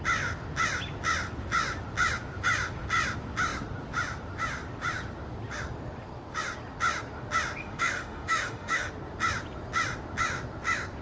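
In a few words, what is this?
crow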